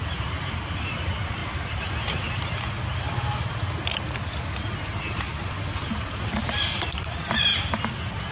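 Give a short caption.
Outdoor ambience: a steady low rumble under high chirping calls.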